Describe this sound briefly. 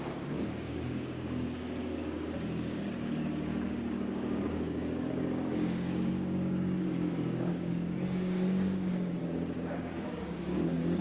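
A motor vehicle's engine running close by, its pitch shifting up and down in steps.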